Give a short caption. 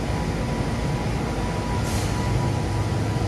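Automatic glove-washing line running: its conveyor and machinery make a steady mechanical hum. A few brief sharp noises cut through it.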